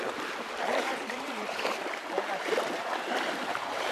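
Floodwater splashing and sloshing as several people wade through it pushing a motorcycle by hand, over a steady rush of water.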